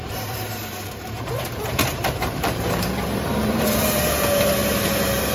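Autocar ACX rear-loader garbage truck running, its engine note steady. A few sharp knocks come about two seconds in, and a whine slowly falls in pitch through the second half.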